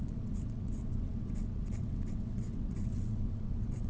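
Pencil scratching on notebook paper in quick short strokes, about three a second, as tick marks are drawn along a graph's axis, over a steady low hum.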